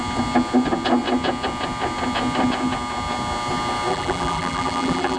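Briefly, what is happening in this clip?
Electric boat lift motor and gearbox running steadily with a humming drone, winding in the steel cable to raise the boat.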